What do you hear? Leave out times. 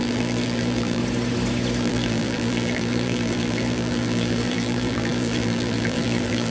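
Aquarium pump humming steadily over a constant trickle of water.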